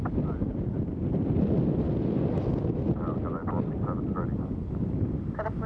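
Steady low rumble of a Boeing 777 freighter's GE90 jet engines as it rolls out along the runway after touchdown, mixed with wind buffeting the microphone.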